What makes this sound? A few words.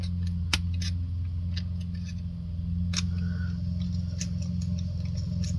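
scissors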